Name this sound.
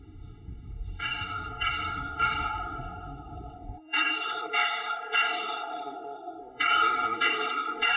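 church bell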